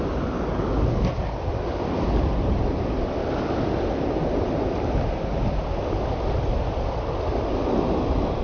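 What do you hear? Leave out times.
Rushing, churning tailwater from a hydroelectric dam's running generators, a steady roar of turbulent water against the rocky bank, with wind buffeting the microphone.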